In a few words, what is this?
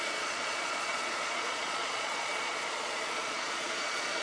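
hot-air dryer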